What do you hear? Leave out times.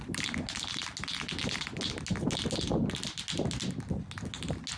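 An aerosol spray paint can being shaken hard, the mixing ball rattling rapidly inside to mix the paint before spraying.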